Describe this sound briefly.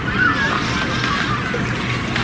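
Birds calling, many short chirps and whistles that rise and fall in pitch, over a steady low hum.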